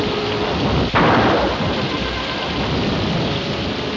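A thunderclap cracks about a second in and rumbles away over steady, heavy rain.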